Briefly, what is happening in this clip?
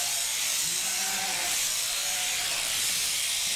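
Electric sheep-shearing handpiece running steadily as a ewe is shorn.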